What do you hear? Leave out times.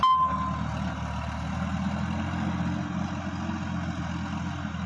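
Sonalika DI-50 RX tractor's diesel engine running steadily as it pulls a rotary tiller through the soil.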